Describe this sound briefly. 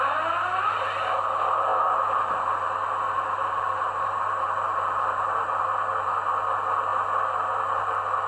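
Sound-equipped model diesel locomotive's engine sound starting up.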